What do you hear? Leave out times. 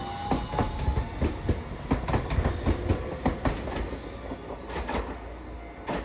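Hiroshima Electric Railway 5200-series Green Mover APEX low-floor tram pulling away and passing close by: a rapid run of wheel clacks over the rail joints, with a rising whine as it gathers speed.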